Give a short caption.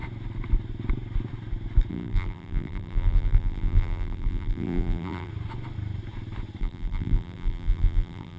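Dirt bike engine running under way on a rough trail, revving up and down with the throttle, with frequent knocks and rattles from the bumps.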